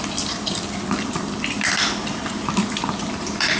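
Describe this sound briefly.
Maltese dog eating dry kibble from a glass bowl: scattered crunches and clinks of kibble against the glass.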